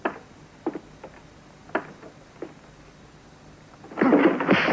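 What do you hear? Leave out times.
Slow, irregular boot footsteps on a wooden floor.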